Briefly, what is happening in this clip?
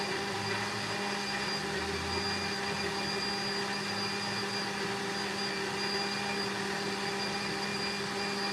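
Countertop electric blender running at a steady speed with a constant motor whine, blending pineapple with water into a thick juice.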